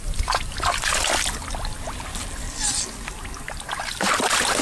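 Splashing and sloshing in shallow muddy water as feet and hands work through the mud after fish, with scattered small splashes and a louder splash just after four seconds.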